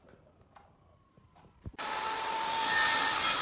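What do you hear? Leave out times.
Handheld electric circular saw ripping a pallet board lengthwise along a clamped guide board.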